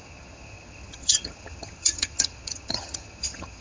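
A person sipping and swallowing water, with a scatter of small wet mouth clicks. The sharpest come a little over a second in and just after two seconds.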